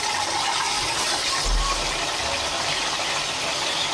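Marinated quail pieces sizzling steadily in hot oil in a kadai, half-cooked with one side browned; the strong sizzle means they are not done yet, since it dies down only once the quail is cooked through.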